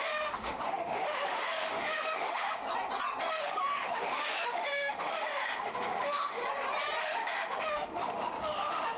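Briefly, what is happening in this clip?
A large flock of Partridge Cochin chickens clucking and calling continuously, many birds at once, with roosters crowing among them.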